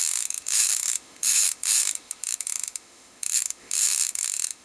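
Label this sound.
fishing reel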